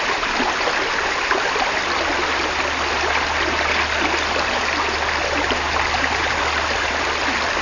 Inkūnai, Lithuania, river in the wood
Small, undisturbed, river in the wood
Utenos apskritis, Lietuva, 11 August 2022